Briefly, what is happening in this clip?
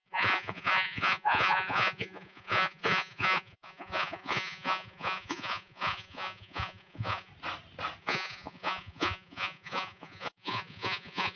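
A knife working coconut meat out of a halved coconut shell.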